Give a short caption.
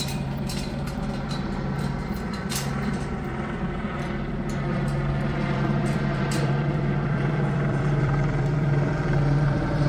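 Helicopter flying overhead.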